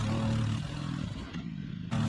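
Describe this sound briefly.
Petrol rotary push mower running steadily under load while cutting thick, overgrown grass. The engine hum carries throughout.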